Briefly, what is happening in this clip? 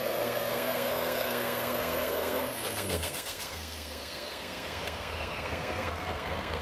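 Turbocharged diesel semi-truck engine at full throttle pulling the sled.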